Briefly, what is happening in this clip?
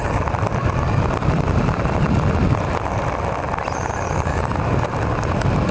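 Novak 13.5-turn brushless motor of an RC touring car running on a 2S LiPo, whining high and sweeping up and down in pitch again and again as it speeds up and slows. Underneath is a steady rumble of the tyres rolling over block paving, picked up by a camera mounted on the car.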